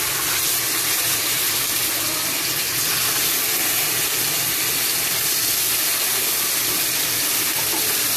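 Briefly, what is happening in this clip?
Slices of pork tenderloin sizzling steadily in hot oil in a nonstick frying pan as they are laid in and fry. A few sharp clicks sound over the sizzle.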